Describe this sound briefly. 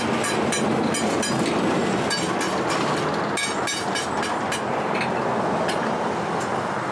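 Forged kitchen knife chopping raw chicken on a wooden chopping board.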